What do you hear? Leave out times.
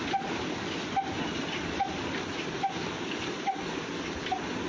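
Water gushing steadily out of three pump outlet pipes into a tank.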